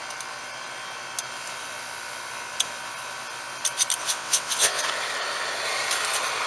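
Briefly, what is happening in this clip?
Brazing torch flame hissing steadily while heating a copper refrigerant line joint at the condenser's service valve.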